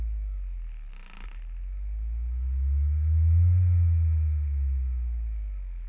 FX Vibration Tool LR
A very powerful vibration tool is recorded here.
Effects, Free, Recording, Vibrator